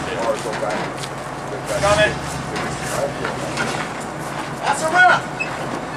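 Indistinct shouts and calls from a few people, the loudest about five seconds in, over a low steady rumble from the idling box truck's engine.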